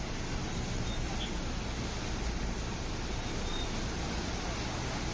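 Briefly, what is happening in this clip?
Steady rushing noise of heavy cyclone rain, with a low steady hum underneath and no change in level throughout.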